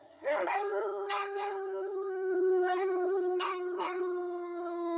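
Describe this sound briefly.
Two small dogs howling and barking together.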